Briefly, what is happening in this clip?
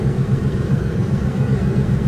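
Diesel engine of a moored purse-seine fishing boat idling, a steady low rumble with an even throb.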